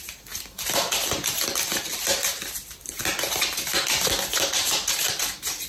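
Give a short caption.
Oracle card deck being shuffled by hand: faint soft rustling and quick clicks of cards, coming in irregular runs with short pauses.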